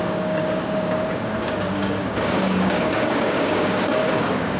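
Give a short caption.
Heavy demolition excavator's diesel engine running steadily under load as it tears down a building.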